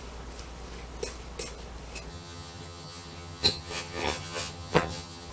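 A fork clinking and scraping against a mixing bowl while a stiff flour, egg and peanut butter mixture is worked together. A few light taps, then two sharper clinks about a second apart past the middle, with scraping between them.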